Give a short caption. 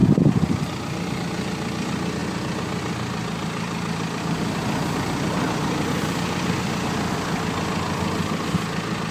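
Wind rush from a moving car buffets the microphone.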